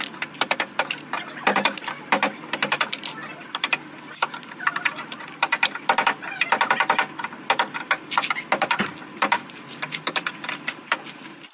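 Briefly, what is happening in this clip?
A screwdriver tip prying at rust-blistered paint on a car door, the loose paint cracking and flaking away in quick, irregular clicks and crackles.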